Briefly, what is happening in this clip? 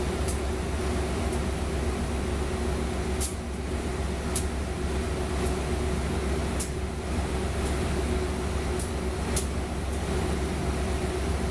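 Diesel train engine running steadily, a low rumble with a held tone that does not change in pitch. Scattered sharp clicks sound over it.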